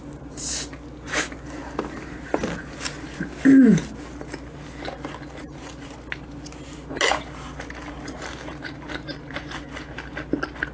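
Close-up chewing of a soft sandwich, with small wet mouth clicks throughout, then sipping through a straw from a small drink carton. About three and a half seconds in, a short hum from the eater drops in pitch and is the loudest sound; a sharp smack follows a few seconds later.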